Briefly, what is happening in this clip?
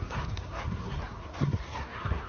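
Yellow Labrador dogs play-fighting, making a run of short yelping and whining sounds.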